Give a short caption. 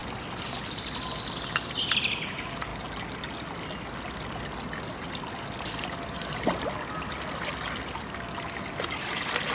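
Shallow stream water running over rocks.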